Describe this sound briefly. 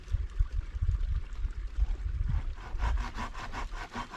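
Hand saw cutting through a tree branch: quick back-and-forth strokes in four spells, with short pauses between.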